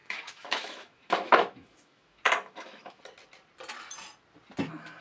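Metal pliers and hand tools clinking and clattering against a tabletop as they are handled and set down: a string of sharp knocks, the loudest about one and a half seconds in.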